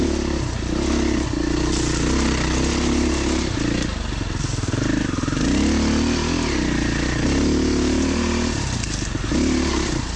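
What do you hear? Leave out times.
Beta dirt bike engine running under way, its revs rising and falling, with a few knocks along the way.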